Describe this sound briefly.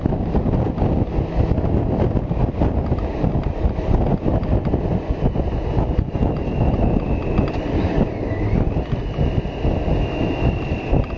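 Touring motorcycle cruising at motorway speed: a steady rush of wind buffeting the microphone over engine and tyre noise.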